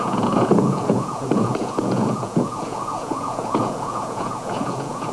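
Emergency vehicle siren in a fast yelp, wailing up and down about three times a second, with scattered thuds underneath.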